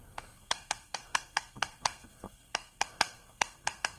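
Chalk tapping and scraping on a chalkboard as handwriting is written, a run of short sharp ticks at about three or four a second.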